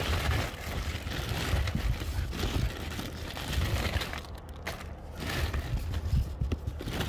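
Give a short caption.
Packaged fashion jewelry being rummaged through by hand in a cardboard box: plastic bags and paper cards crinkling and rustling, with many short sharp crackles.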